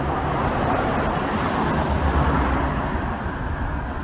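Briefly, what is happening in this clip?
Road traffic: cars passing on a wet road, their tyre noise swelling and fading as each goes by, over a steady low engine rumble.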